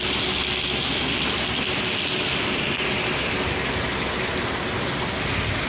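Steady hiss of light rain falling.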